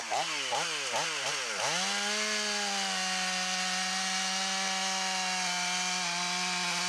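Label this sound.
chainsaw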